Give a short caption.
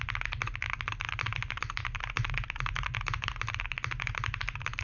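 Fast typing on a custom Mr. Suit winkeyless tenkeyless mechanical keyboard with lubed and filmed Alpaca linear switches on a POM plate, gasket-mounted with PE and plate foam: a dense, continuous clatter of key strokes.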